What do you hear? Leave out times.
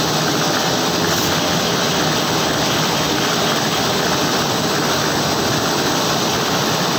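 Roll-fed paper printing press running, a loud, steady mechanical noise as the printed paper web feeds over its rollers.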